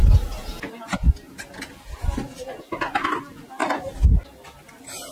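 Dull thumps and knocks of stacked fabric-covered wooden frame panels being shifted and pressed together on a wooden workbench, with clicks and scraping between the thumps, about four thumps in all.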